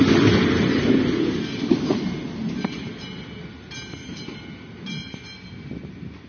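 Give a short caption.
ČD RegioShark diesel multiple unit passing over the crossing.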